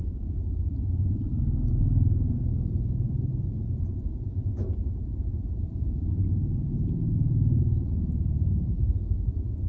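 Low rumble of motorbike traffic passing on the street, swelling twice as bikes go by.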